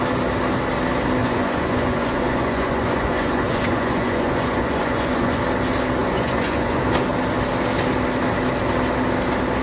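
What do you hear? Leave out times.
Steady machine hum at an even level, with a constant low tone and a few faint ticks over it.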